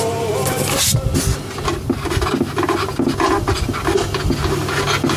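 A TEAC portable CD player switched on after repair: a steady low buzz with many short clicks and taps from its buttons and case.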